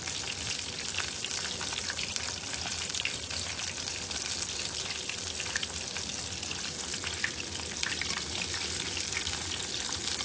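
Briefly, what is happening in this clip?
Battered firm-tofu karaage deep-frying in a pot of oil: a steady sizzle full of small crackles and pops as water boils out of the tofu.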